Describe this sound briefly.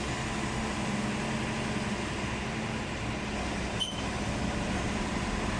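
JCB 215 LC tracked excavator's diesel engine running steadily while its upper structure swings round and the boom and bucket move, the engine note shifting a few times. A few short knocks are heard.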